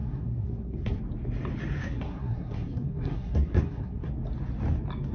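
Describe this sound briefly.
Close-miked mouth sounds of a person biting into and chewing a soft cheeseburger: faint wet smacks and clicks.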